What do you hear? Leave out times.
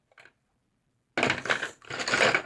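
Paintbrush scrubbing on canvas in short scratchy strokes, after a sharp click and a few faint taps.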